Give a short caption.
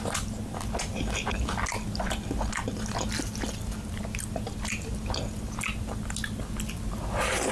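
Close-miked eating.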